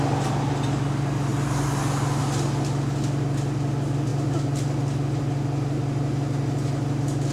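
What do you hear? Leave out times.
Bus engine and exhaust heard from inside the saloon: a steady low drone with road noise swelling and fading a few times. The title puts the sound down to an exhaust leak.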